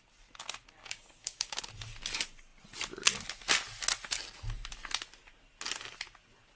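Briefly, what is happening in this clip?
Glossy plastic card-pack pouch crinkling as it is handled, with short scattered crackles and three low thuds of handling against the table or microphone.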